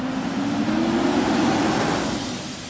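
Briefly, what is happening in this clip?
Mack LR garbage truck's engine idling.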